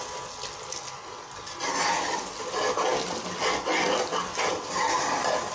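Metal ladle stirring and scraping through thick, oily meat and bitter-gourd curry in an aluminium pot, in irregular strokes that come thickest in the middle, over a soft sizzle of the fried masala.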